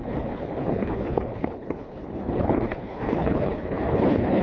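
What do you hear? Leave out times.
Skis scraping and hissing over snow through a series of turns, mixed with wind rushing over the helmet-mounted camera's microphone.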